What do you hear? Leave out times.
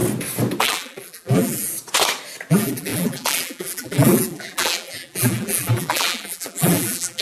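Children beatboxing: mouth-made kick, snare and click sounds in a quick, continuous rhythm.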